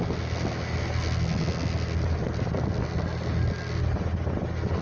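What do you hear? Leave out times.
Outboard motor of a following launch running steadily at an even speed, with wind buffeting the microphone and water rushing past the hull.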